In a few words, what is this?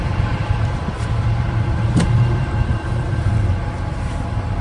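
locomotive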